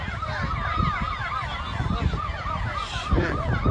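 Several emergency vehicle sirens sound together in fast rising-and-falling yelps, about three a second, over a steady low rumble.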